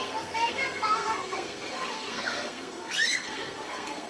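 Children's voices and chatter filling a busy indoor play area, with one child's high-pitched squeal about three seconds in.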